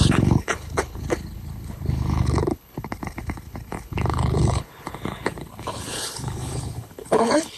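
Maine Coon cat purring close to the microphone, its purr swelling louder about every two seconds with each breath.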